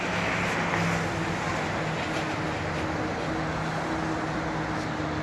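Road traffic noise from nearby cars, with a steady low engine hum underneath.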